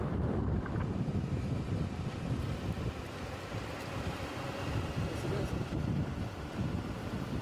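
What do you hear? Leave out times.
Live road sound from a vehicle moving with a cycling race: wind rushing over the microphone and a motor vehicle running.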